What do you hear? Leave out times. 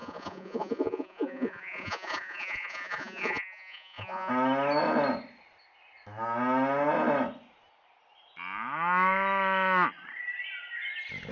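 A series of different animal calls one after another, separated by short gaps.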